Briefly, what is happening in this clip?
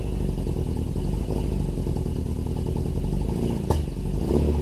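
A VW Golf GTI 16v's four-cylinder engine with Bosch K-Jetronic injection running, its pitch rising and falling a little.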